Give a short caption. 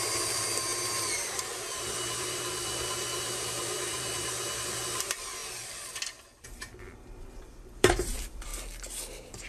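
KitchenAid Classic Plus tilt-head stand mixer running with its flat beater through cookie dough.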